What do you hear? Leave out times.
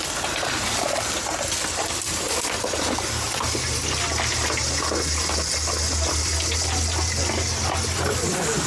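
A dog crunching dry kibble from a plastic bowl: irregular crisp clicks and crunches throughout.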